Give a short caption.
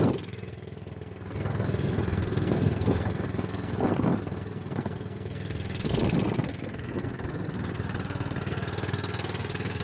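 Engine of a Filipino outrigger boat (bangka) running steadily under way, a steady drone.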